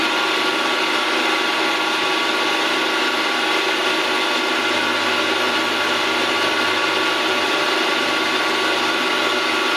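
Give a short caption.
Milling machine running steadily, a hum of several tones, as a cutter works a small screw blank held in a chuck.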